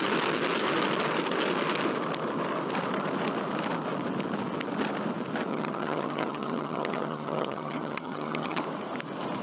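Steady heavy rain in a thunderstorm, with many sharp ticks of single drops striking close to the microphone.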